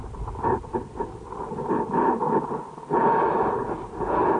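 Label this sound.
underwater camera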